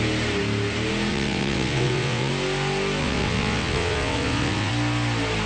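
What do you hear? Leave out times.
Heads-and-cam 6.2 L LS3 V8 with long-tube headers making a full-throttle engine-dyno pull, its note rising steadily from about 3,000 to 7,000 rpm.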